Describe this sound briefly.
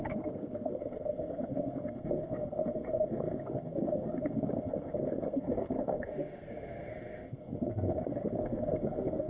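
Muffled underwater sound through a waterproof camera housing.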